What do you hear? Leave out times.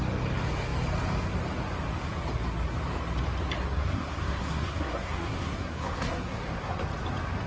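Road traffic noise: a steady low rumble of passing vehicles, with a few faint clicks on top.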